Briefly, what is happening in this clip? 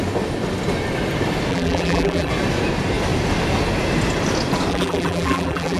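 CSX empty coal hopper cars rolling steadily past: a continuous rumble and rattle, with the clickety-clack of wheels over rail joints and a faint, thin wheel squeal now and then.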